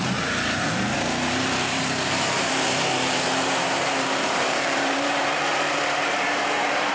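Drag car engine at the starting line revving up about half a second in and then held at a steady high pitch while staging, easing slightly near the end.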